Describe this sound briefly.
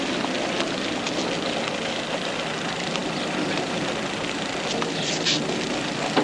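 Patrol car sounds.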